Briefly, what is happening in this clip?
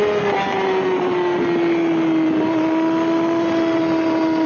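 Yamaha R6 600cc inline-four race bike engine at high revs, its note climbing as it pulls through each gear and dropping sharply at each upshift.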